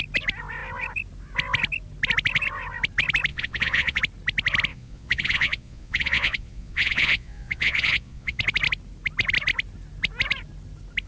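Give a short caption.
Recorded quail calls of the kind played to lure quail into nets: group after group of rapid, short, high-pitched notes with brief pauses between them, over a faint steady low hum.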